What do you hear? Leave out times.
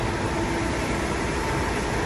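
Steady low rumble of a van driving slowly, heard from inside its cab, with a faint steady hum over it.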